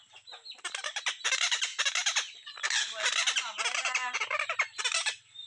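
Caged parrots squawking and screeching in a rapid, harsh string of loud calls, typical of birds squabbling. The calls start faint, grow loud about a second in and ease off briefly near the end.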